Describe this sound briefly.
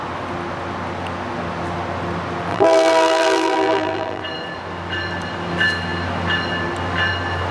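Brookville BL20GHM diesel locomotive sounding its multi-chime air horn in four blasts, long, long, short, long: the standard grade-crossing signal.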